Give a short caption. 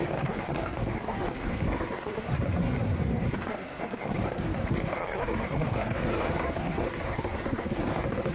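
Wind buffeting the microphone and riding noise from a mountain bike on a snowy trail: a steady rush with uneven low rumbles.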